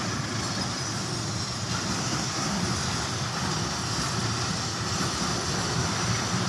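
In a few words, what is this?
freight train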